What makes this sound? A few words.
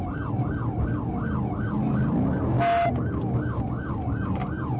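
police siren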